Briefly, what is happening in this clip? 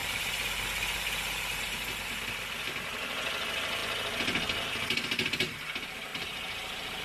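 Impact wrench working on suspension bolts.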